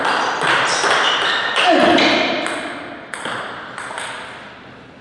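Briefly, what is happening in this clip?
Table tennis rallies: the celluloid-type ball clicking off rubber-covered bats and bouncing on the table, in several quick runs of hits with short pauses between points. Each click trails off in the hall's echo.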